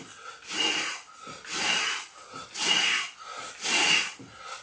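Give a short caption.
A man breathing hard through a burpee set of push-ups.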